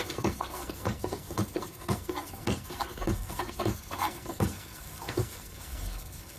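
A cat's claws scratching and scraping at a cardboard box: a run of quick, irregular scratches and taps for about five seconds, then stopping.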